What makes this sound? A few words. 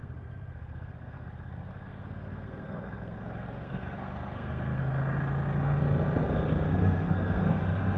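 motorcycle engine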